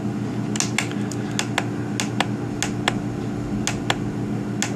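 Buttons on a FrSky Taranis X9D Plus radio transmitter clicking as its menu pages are stepped through: about ten short, irregular clicks over a steady low hum.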